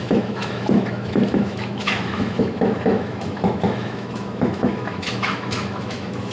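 A beagle's teeth clicking and knocking against a tile floor as he picks up food, his overbite bringing his teeth down onto the tile. An irregular series of sharp clicks, a couple a second, thinning out near the end.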